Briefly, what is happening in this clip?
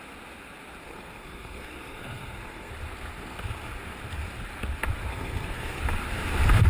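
Whitewater river rapids rushing steadily around a kayak, picked up by a camera on its bow deck, with a few brief knocks and splashes.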